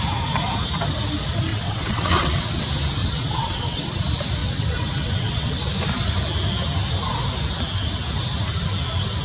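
Steady outdoor background noise: a constant high hiss over a low rumble, with a faint knock about two seconds in.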